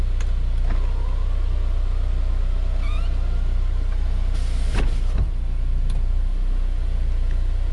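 Steady low rumble with a few short clicks and knocks, the loudest a little past halfway and a pair near the end.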